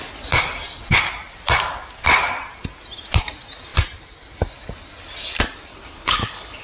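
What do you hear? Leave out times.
Batoning: a wooden baton knocks the spine of a knife blade down through a birch log standing on a chopping stump.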